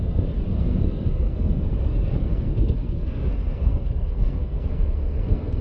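Steady wind and road noise of a pickup truck driving on a highway, picked up by a camera mounted outside the truck, mostly low-pitched and constant.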